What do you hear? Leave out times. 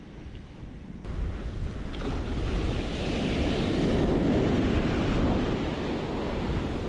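Surf breaking and washing up a sandy beach, with wind rumbling on the microphone.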